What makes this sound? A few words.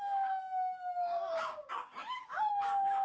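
dog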